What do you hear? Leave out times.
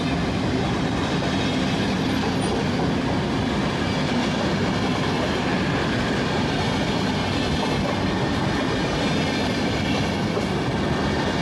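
PKP Intercity passenger coaches rolling past close by.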